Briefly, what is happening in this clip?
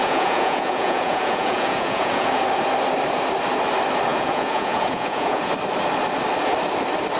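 Local stopping passenger train running along the track as it pulls away from a station, heard from inside the carriage: steady noise of the wheels on the rails.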